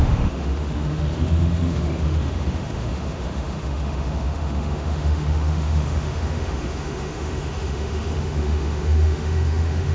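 Car engine idling with a steady low hum. A faint steady tone comes in about six seconds in.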